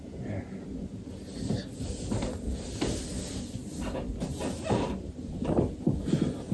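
Footsteps going down wooden stairs, heard as a series of irregular low, dull thuds that start about one and a half seconds in and grow louder toward the end.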